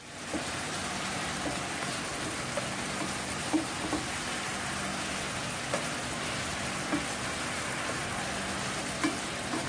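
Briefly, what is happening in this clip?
Chicken pieces sautéing in oil and a soy-and-oyster-sauce mixture in a non-stick frying pan, a steady sizzle, with a few light knocks of the stirring spoon against the pan.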